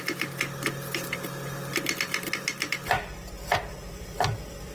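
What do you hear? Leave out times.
Kitchen knife chopping garlic cloves on a cutting board: a long run of quick, sharp taps.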